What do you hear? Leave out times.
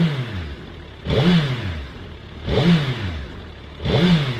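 2021 Suzuki Hayabusa's 1,340 cc inline-four idling steadily.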